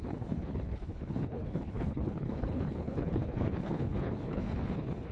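Wind buffeting the microphone over open water, a heavy, fluctuating low rumble.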